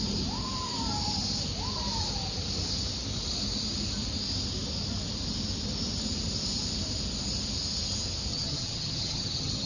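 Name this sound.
ambience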